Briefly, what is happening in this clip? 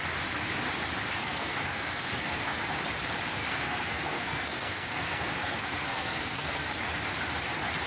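Heavy hail mixed with rain falling on a wet tarred street: a dense, steady clatter and hiss with no let-up.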